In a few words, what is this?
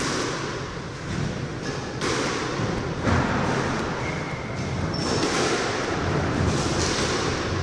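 squash ball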